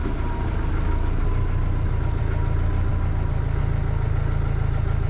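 Massey Ferguson tractor's diesel engine running steadily at low revs while the tractor moves slowly across gravel.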